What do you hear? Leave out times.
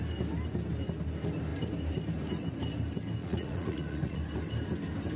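Powwow drum group playing a large drum in a steady beat for a grass dance, with singers' voices, echoing in a gymnasium.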